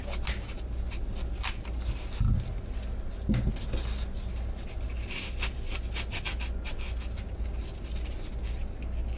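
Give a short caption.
Chef's knife cutting apples on a wooden cutting board: the blade crunching through the fruit in short strokes and knocking on the board, with a few sharper knocks.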